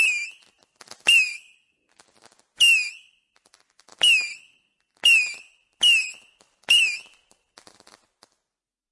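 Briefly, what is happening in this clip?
Fireworks going off.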